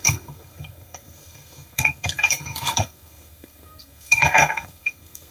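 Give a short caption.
Metal spoons clinking against glass bowls and ceramic plates: scattered short clinks.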